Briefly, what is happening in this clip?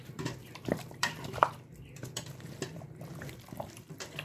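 Hands mixing raw chicken pieces with spices in a bowl, making irregular wet clicks and slaps over a steady low hum.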